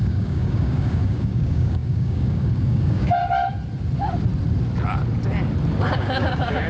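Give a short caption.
A car driving along a winding mountain road: a steady low rumble of engine and road noise, with faint voices now and then.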